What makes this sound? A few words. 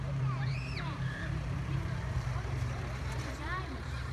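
tractor engine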